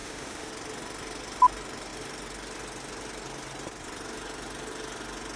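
Film projector running steadily under a countdown leader, with a single short high beep just under one and a half seconds in: the 'two-pop' sync beep of the countdown.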